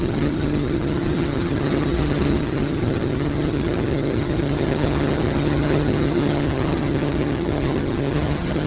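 Honda NC750X parallel-twin engine running at a steady cruise while the bike rides along, under a constant rush of wind and road noise. Its steady engine note fades away about eight and a half seconds in.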